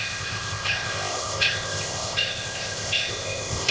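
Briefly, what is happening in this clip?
Iowa Interstate's Chinese-built QJ-class 2-10-2 steam locomotive working slowly forward: a low steady rumble.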